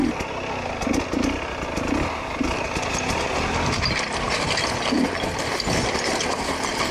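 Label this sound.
dirt bike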